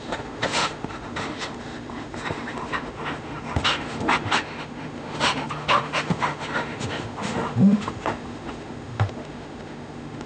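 A German Shepherd and a Brittany Spaniel/cattle dog mix play-wrestling: a run of quick, noisy panting breaths and huffs as they mouth at each other, with a brief low rising vocal sound about seven and a half seconds in.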